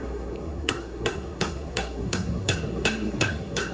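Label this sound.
hammer and anvil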